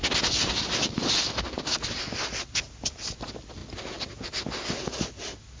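Gloved fingertips poking and rubbing at the ear of an ear-shaped binaural microphone: faint, irregular soft taps and scratchy rubs of thin plastic glove, heard as if right inside the ear.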